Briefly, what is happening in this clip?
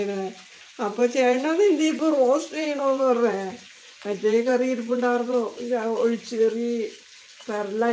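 A voice singing a slow tune in long held notes, some wavering in pitch, in phrases broken by short pauses.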